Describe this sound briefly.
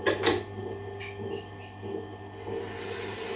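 Tormek sharpener's motor humming steadily under a faint hiss.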